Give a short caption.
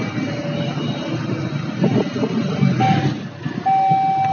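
Busy road traffic of cars, vans and motorcycles going past.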